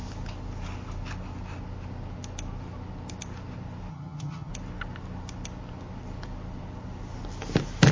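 Steady electrical hum with faint scattered clicks, then a loud short knock about seven and a half seconds in.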